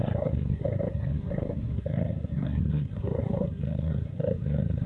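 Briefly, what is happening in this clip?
Mother cat purring with a steady low rumble while her newborn kittens nurse.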